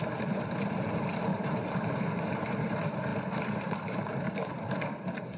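Many assembly members thumping their desks together in applause: a dense, steady clatter of overlapping blows with no speech.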